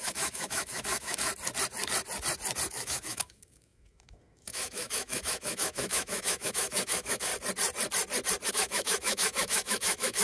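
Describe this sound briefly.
Silky Gomboy folding pruning saw cutting through small green pine stems by hand, in rapid even push-pull strokes. Two cuts.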